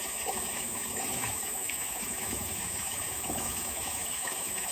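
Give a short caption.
Creek water flowing steadily, an even rushing sound with no distinct events.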